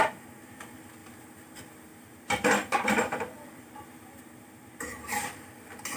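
Metal utensils clattering and scraping against a metal wok: a wire-mesh strainer and ladle knocking on the pan as cooked French fries are scooped out of the oil. The clatter comes in short bursts, at the start, about two and a half seconds in, and again near the end.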